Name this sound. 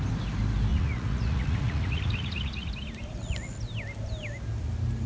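bird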